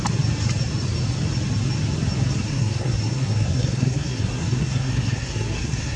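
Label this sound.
ambient rumble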